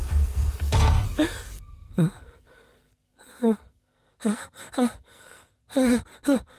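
A man's distressed gasps, sobs and groans: short breathy cries that fall in pitch, crowded together at first, then coming singly about a second apart. A low rumble with a hiss underneath fades out about a second in.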